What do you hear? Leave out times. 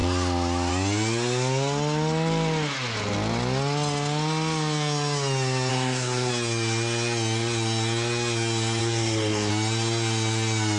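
Earthquake gas post hole auger's two-stroke engine running hard as the bit drills into very hard, packed ground.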